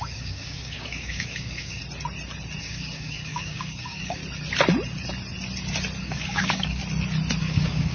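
Steady high-pitched insect drone over the ditch, with a few faint ticks and small water sounds as a soft frog lure is cast and worked across the surface.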